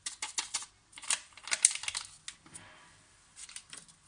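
Paper sachet of vanilla powder being flicked and shaken empty: a quick run of dry, crinkly clicks over about two and a half seconds, then a few fainter paper rustles.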